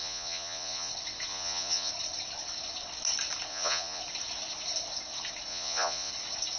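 A few sharp clicks and taps of hand tools and copper wire being handled, the loudest about three seconds in, over a steady background hiss.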